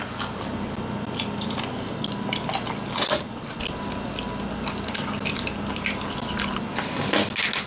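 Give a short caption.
Close-miked eating: chewing and crunching with scattered mouth clicks, and a few louder sharp crackles now and then. A faint steady hum sits underneath.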